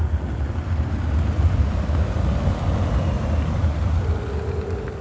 Sound effects > Vehicles
Bus sound in Tampere Hervanta Finland
bus, transportation, vehicle